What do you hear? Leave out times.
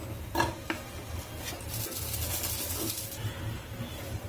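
Grated jaggery being pushed off a steel plate with a wooden spatula into a hot non-stick kadhai.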